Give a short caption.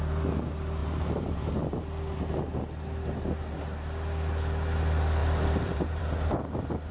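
1997 Bobcat 763 skid steer's Kubota four-cylinder diesel engine running steadily as the machine drives and turns.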